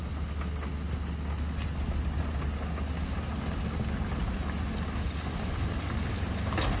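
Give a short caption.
Heavy earthmoving machinery's diesel engine running under load.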